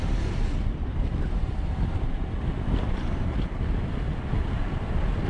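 Wind roaring over the microphone of a Triumph Tiger Sport 1050 at road speed, with the motorcycle's three-cylinder engine running steadily underneath.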